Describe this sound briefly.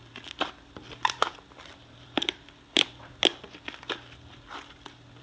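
Freshly activated fluffy slime, made of glue, shaving cream and soap set with contact solution, being kneaded and squeezed by hand.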